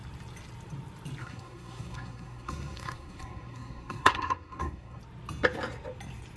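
Hot water poured from a kettle into a bowl of instant ramen, splashing onto the noodles. It is followed by two sharp knocks about four and five and a half seconds in, and chopsticks working in the noodles near the end.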